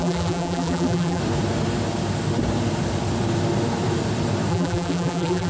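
Steady background hiss with a faint low hum, like a fan or air conditioner running. A single small click comes about two and a half seconds in.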